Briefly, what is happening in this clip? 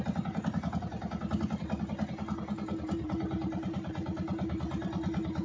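Motorized outrigger boat's engine running steadily at a constant speed while under way.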